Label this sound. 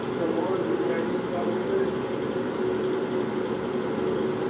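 hum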